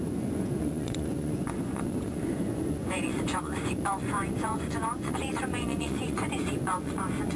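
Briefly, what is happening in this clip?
Steady low rush of a jet airliner's cabin in flight, engine and airflow noise heard from a window seat.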